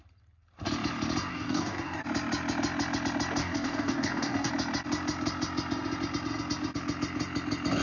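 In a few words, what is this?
dirt bike engine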